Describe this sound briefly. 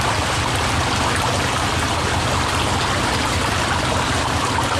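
Small rocky creek babbling steadily as shallow water runs over and between stones.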